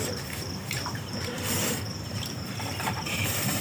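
Crickets chirping in a steady high trill, with faint scattered clicks and a sharp knock near the end.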